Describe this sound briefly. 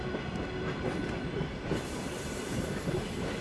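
A train running on the rails: a steady rumble with the clickety-clack of wheels over rail joints and irregular knocks.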